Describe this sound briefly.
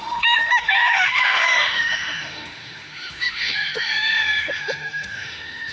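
Gamecocks crowing, several birds overlapping.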